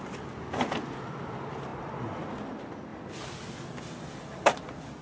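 Trash being rummaged through in a dumpster: plastic bags and packing material rustling, with a few sharp knocks about a second in and a single one near the end, over a faint steady low hum.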